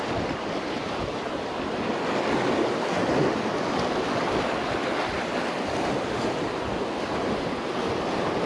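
Surf washing over jetty rocks in a steady rush, with wind buffeting the microphone.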